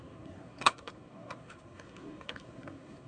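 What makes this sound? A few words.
plastic crushing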